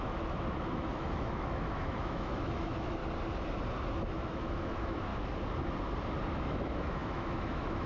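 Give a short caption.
Wind rushing over the microphone of a Dualtron X Limited electric scooter ridden at about 60 km/h, with a steady whine from its hub motors underneath.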